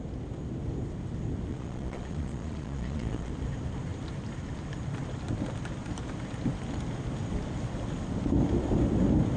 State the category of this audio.
Soundscapes > Nature